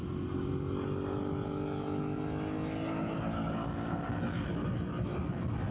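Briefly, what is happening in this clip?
Ducati 1098S's L-twin engine running under way with wind rush.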